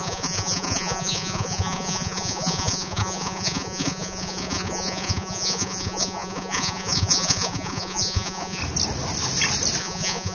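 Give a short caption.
A mongoose pack foraging: scratching and rustling in dry leaves and soil.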